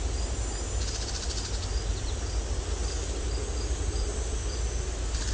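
Steady high drone of cicadas, with faint short high chirps from a small bird repeating about every half second, over a low steady rumble.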